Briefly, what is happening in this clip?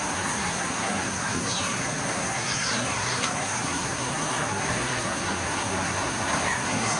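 Birds chirping now and then over a steady rush of outdoor background noise.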